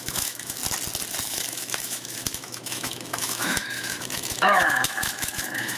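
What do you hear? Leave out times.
Plastic shrink wrap on a Blu-ray case being slit with a knife and peeled off, crinkling and crackling with small tearing sounds.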